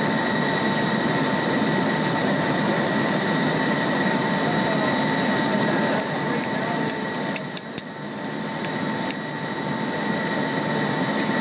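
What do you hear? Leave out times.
Steady aircraft noise heard from inside an Airbus airliner's cabin: a rushing hiss with several high whining tones.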